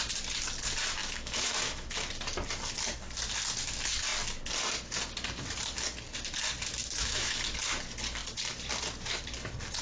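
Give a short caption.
Baseball card packs being torn open and their wrappers crinkled by hands in nitrile gloves, after a cardboard card box is opened.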